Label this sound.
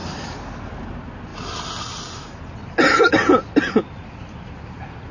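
cough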